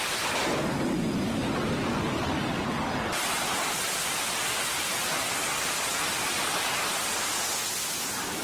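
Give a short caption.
F/A-18 Super Hornet jet engines at high power for catapult launches from a carrier deck: a loud, continuous rushing jet noise.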